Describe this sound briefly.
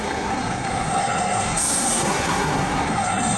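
A fire engine's diesel running as it pulls out.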